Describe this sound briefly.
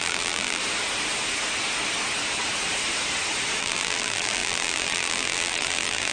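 Rushing white-water rapids: a steady, hissing rush of churning water.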